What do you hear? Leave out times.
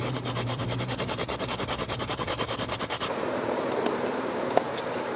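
Fast, even back-and-forth rasping of a wooden stick rubbed against rock.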